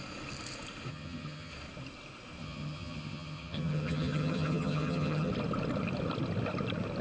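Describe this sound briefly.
Underwater breathing through a scuba regulator: long rumbling bursts of exhaled bubbles alternate with short hissing inhalations, about four slow breaths in all.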